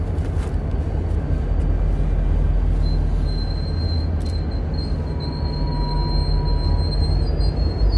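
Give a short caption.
Freight train rolling slowly across a bridge: a steady low rumble.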